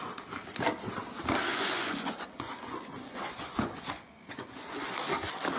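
A cardboard parcel being handled and its flaps opened by hand: cardboard rubbing and rustling, with a few sharp clicks and knocks.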